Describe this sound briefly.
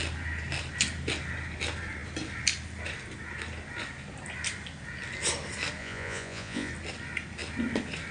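Close-miked eating by hand: fingers mixing rice and curry on a steel plate, with wet chewing and lip smacks, many small clicks and smacks.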